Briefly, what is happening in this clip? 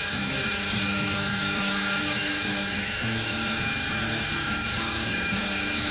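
Hose-fed BBQ spritzer wand misting liquid onto a ham in the smoker.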